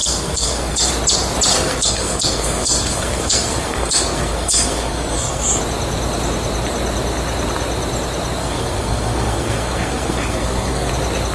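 A bird gives a run of about eleven sharp, high chirps, coming a little slower towards the end, then stops about four and a half seconds in. Afterwards a faint, steady, high insect trill carries on.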